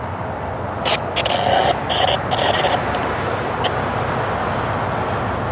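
Steady rumble of road traffic, with cars and a box truck driving past.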